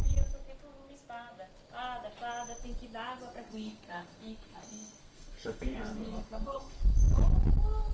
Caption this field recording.
Woman singing with her little baby